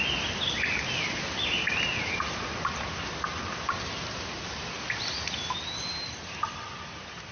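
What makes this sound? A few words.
rain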